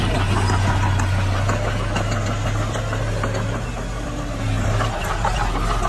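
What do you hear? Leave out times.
Diesel engine of heavy earthmoving machinery, a dump truck and a small crawler bulldozer, running steadily at an even level throughout.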